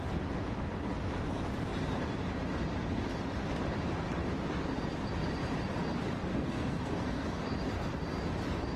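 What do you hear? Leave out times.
Freight cars rolling past on the rails: a steady loud rumble of steel wheels on track.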